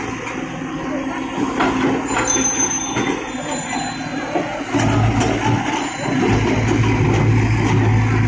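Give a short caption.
Caterpillar E120 hydraulic excavator's diesel engine running under working load, with clanks and knocks of the bucket and boom digging through rubble.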